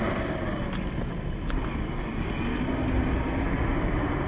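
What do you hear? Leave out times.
1/10-scale MST CFX RC crawler's 27-turn brushed electric motor and gears whining as it drives, the pitch gliding up and down with the throttle over a steady low rumble.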